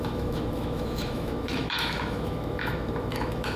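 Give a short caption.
Green-lipped mussel half-shells clicking and clinking against each other and the plate as they are picked up and moved by hand.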